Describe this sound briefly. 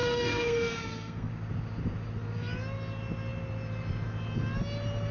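Electric ducted fan (70 mm) of a radio-controlled foam Alpha Jet whining in flight, its pitch stepping and drifting with the throttle.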